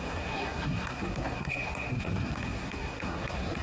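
Distant voices of players and spectators at an outdoor match over a low rumble, with scattered sharp knocks and a short high tone just under two seconds in.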